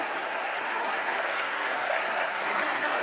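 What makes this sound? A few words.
applause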